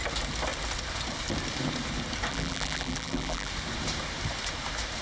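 Steady hiss dotted with many small ticks: grit and debris pattering down through a thick dust cloud, with a faint steady tone behind it.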